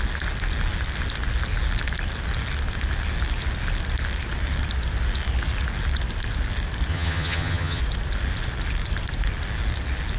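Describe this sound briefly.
Egg frying in a pan: a faint steady sizzle dotted with sharp pops and crackles as bubbles in the white burst.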